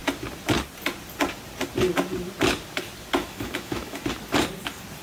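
Hand drumming: sharp taps in a steady beat, a stronger tap about every two-thirds of a second with lighter taps between.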